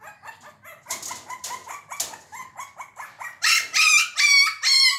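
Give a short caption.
Shih Tzu puppy whining and yelping in runs of short, high, bending cries, wanting the door opened, with paws scratching and knocking at the glass door between the cries.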